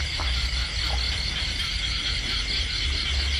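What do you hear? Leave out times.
Steady night chorus of frogs and insects: a dense, rapidly pulsing trill that goes on unbroken.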